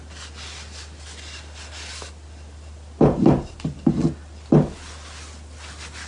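Cotton cloth buffing the waxed painted surface of a terra cotta pot in faint rubbing strokes. From about halfway in, the clay pot knocks against the wooden work board about five times in quick succession as it is turned and set down.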